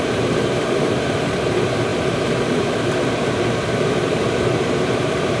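Steady rush of a diesel air heater running at maximum power, its blower pushing hot air out through the outlet duct, mixed with the steady running of an extractor fan.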